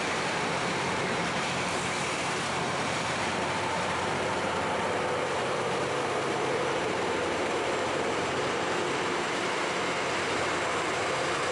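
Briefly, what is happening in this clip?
Loram rail grinder train passing close by while grinding the rail: a loud, steady hiss of grinding stones on the rail over the low drone of its diesel engines.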